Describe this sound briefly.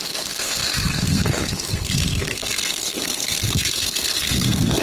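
Water pouring in a stream from a plastic one-gallon jug through cupped hands and splashing onto grass, with low thuds along the way. The water is being strained through the fingers to catch a bullet fired into the jug.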